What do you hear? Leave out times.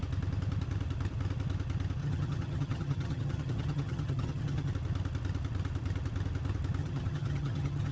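Harley-Davidson Forty-Eight's air-cooled V-twin, fitted with an aftermarket exhaust, idling steadily at a standstill.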